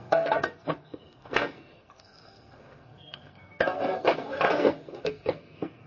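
Metal parts clanking and clattering: a few knocks near the start and about one and a half seconds in, then a longer run of clatter about four seconds in, with faint high insect-like tones between.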